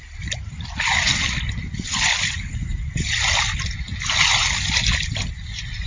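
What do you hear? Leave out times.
Shallow seawater splashing and sloshing.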